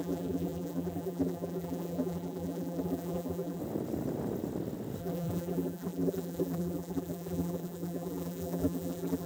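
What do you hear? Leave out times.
Heavy tipper trucks on the road, a steady low rumble with no clear engine note.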